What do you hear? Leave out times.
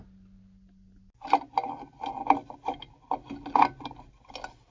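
Irregular bursts of hand scraping and rubbing on a metal part that rings a little, with short sharp knocks mixed in, during work on Land Rover rear drum brakes.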